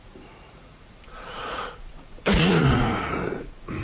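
A person sneezes: a breath drawn in, then a sudden loud sneeze about two and a half seconds in, with a voiced tail that falls in pitch and dies away within about a second.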